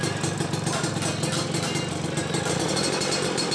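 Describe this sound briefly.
Yamaha RS100's two-stroke single-cylinder engine running through an aftermarket expansion-chamber exhaust, idling and revved in repeated quick throttle blips that each fall back to idle.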